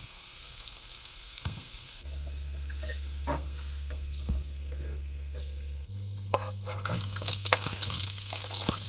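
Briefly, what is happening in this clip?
Julienned carrots sizzling in oil in a nonstick frying pan as they are stirred, with a few sharp clicks of the metal spatula and slotted spoon against the pan.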